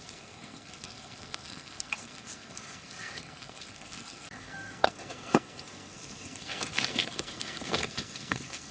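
Curry simmering with a steady low hiss in an aluminium pot over a wood fire. About five seconds in come two sharp metal clinks, then a burst of clattering and scraping near the end as the aluminium lid is set on the pot.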